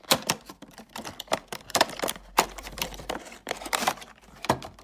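Cardboard retail box being opened and a clear plastic packaging tray pulled out of it by hand, giving an irregular run of sharp plastic clicks and crackles.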